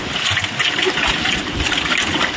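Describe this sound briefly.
Water splashing and sloshing, with many irregular small clicks and knocks scattered throughout.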